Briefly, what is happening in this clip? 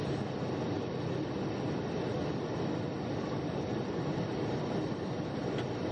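Steady engine and airflow noise inside the cabin of a Boeing 777 jetliner on descent, an even rushing roar heard from a window seat beside the engine.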